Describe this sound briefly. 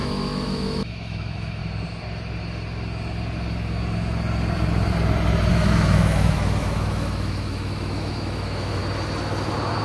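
Motorcycles and a car passing on a winding road, engines accelerating through the bend.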